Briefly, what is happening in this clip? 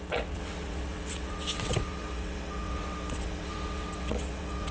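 A deck of oracle cards being shuffled by hand: soft papery riffles and taps.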